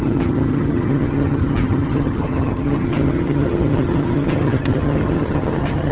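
Bajaj Pulsar 220F's single-cylinder engine running under way at cruising speed, its note sinking slowly as the bike eases off a little, over a low rush of wind.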